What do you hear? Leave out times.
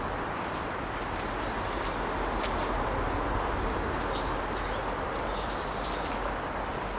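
Small birds chirping now and then in short, high calls that fall in pitch, over a steady background hiss.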